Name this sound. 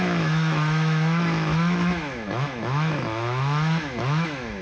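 chainsaw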